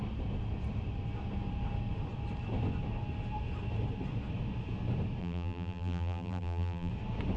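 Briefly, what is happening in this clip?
A train running on the rails with a steady rumble and scattered faint clicks, heard from on board.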